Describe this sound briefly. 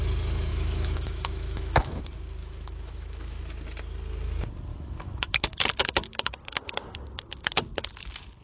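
A car tyre rolling slowly over hard plastic toys, crushing them with runs of sharp cracks and snaps.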